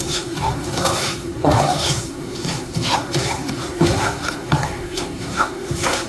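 Wooden spatula stirring and scraping semolina (rava) around a nonstick frying pan as it roasts in ghee, in repeated rasping strokes, with a sharper knock against the pan about one and a half seconds in. A steady hum runs underneath.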